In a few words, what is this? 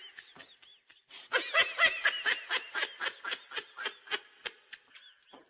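laughter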